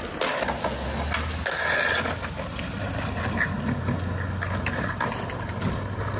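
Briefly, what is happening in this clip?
Skateboard riding over pavement.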